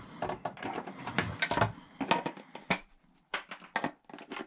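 Irregular clicks and knocks of a garage door opener's plastic cover and a pair of pliers being handled during disassembly, close together at first and thinning out after about three seconds.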